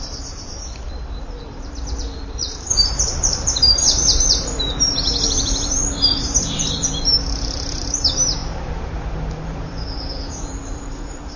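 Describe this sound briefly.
Small songbirds chirping and trilling in quick, high-pitched bursts, over a faint steady hum.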